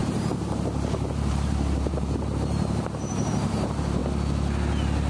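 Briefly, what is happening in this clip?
Boat engine running steadily underway, a low drone, with wind and the rush of the wake.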